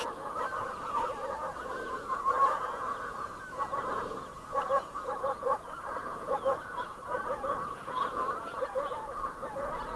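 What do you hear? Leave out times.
A flock of wild geese honking, with many short overlapping calls in steady chorus.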